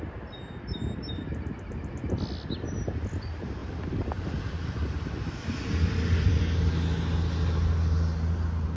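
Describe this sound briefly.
Wind buffeting the phone microphone outdoors as an uneven low rumble.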